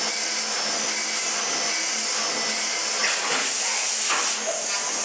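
Brother Speedio S1000X1 CNC machining centre cutting an aluminium casting under flood coolant: a steady hiss of coolant spray and cutting, with a faint high whine recurring a little faster than once a second.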